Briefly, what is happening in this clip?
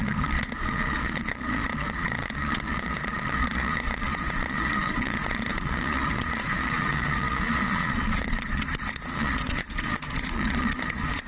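Modified production speedway car's engine running hard under race load, heard loud and steady from inside the car with wind noise on the microphone.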